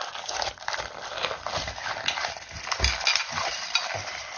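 Hands squishing and stirring a big batch of slime packed with small plastic beads: a faint, irregular crackling and popping as the beads and slime are worked together.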